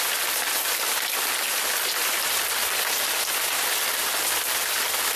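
Heavy rain falling steadily, a dense hiss scattered with small sharp drop hits, fading out near the end.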